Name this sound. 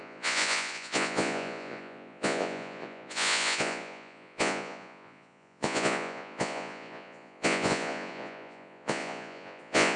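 firework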